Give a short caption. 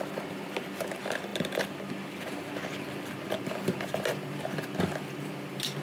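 Bare hands rubbing oil into a black leather White's Semi Dress boot: soft irregular scuffing and rubbing, with scattered small knocks as the boot is turned and handled, over a steady low hum.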